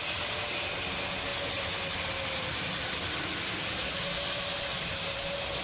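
Turboprop engines of an Airbus A400M running on the ground, its eight-bladed propellers turning: a steady rushing engine noise with a faint, even whine.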